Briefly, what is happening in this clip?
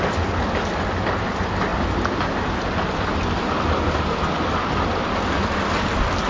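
Steady rain falling, with many small drops ticking on nearby surfaces over a continuous hiss.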